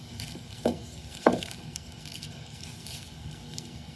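Hands handling ribbon and greenery sprigs, with faint rustling and two soft thuds about a second in, half a second apart.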